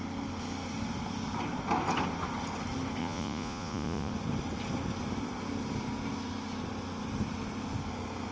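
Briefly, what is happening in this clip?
Volvo tracked excavator's diesel engine running steadily as the machine swings and works its hydraulics.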